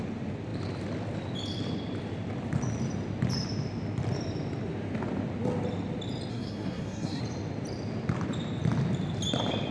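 Basketball game on a hardwood gym floor: the ball bouncing and sneakers squeaking in many short high chirps, all echoing in a large hall, with a louder thud near the end.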